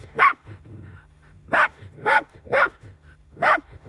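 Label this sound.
dog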